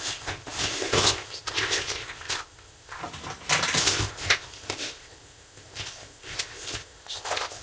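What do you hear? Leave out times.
Rustling and scattered soft knocks of someone rummaging through plastic-packed clothes.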